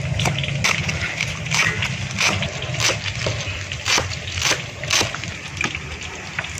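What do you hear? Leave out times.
Oil sizzling steadily as chive cakes deep-fry in a pan.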